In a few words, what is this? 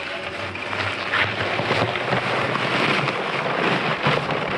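concrete mixer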